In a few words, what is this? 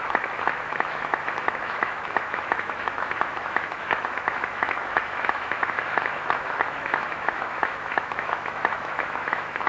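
applause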